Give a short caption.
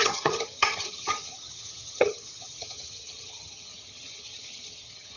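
Chopped onion and tomato sizzling steadily in oil in a metal rice cooker pot, with a steel spoon scraping and clinking against the pot in two long spells of stirring.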